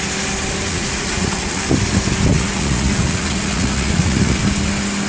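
A steady mechanical hum over a faint hiss, with a few soft thuds about one and a half and two and a half seconds in and a couple more near the end.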